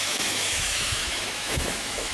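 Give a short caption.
Chicken breast pieces sizzling in a hot dry frying pan, seared without any added fat: a steady faint hiss.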